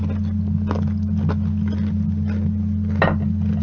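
Close-up chewing of a bite of deep-fried calamari, with a few faint clicks and one sharper click about three seconds in, over a steady low hum.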